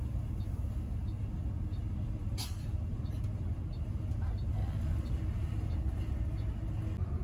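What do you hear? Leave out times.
Steady low rumble of a bus's engine and road noise, heard from inside the cab while cruising on a highway.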